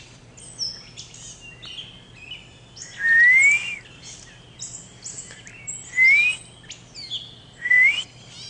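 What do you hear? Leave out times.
Songbirds singing and calling.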